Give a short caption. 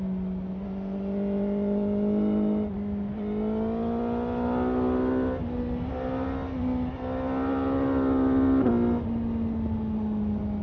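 BMW S1000R's inline-four engine and exhaust under hard riding. The engine note climbs and falls with the throttle, dropping sharply at several quick gear changes, over a steady rush of wind at speed.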